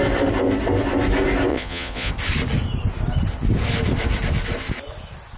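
Handheld power tool stripping the bare steel of a car's engine bay. A steady pitched motor whine comes first, then loud, scratchy abrasive scrubbing that cuts off suddenly about five seconds in.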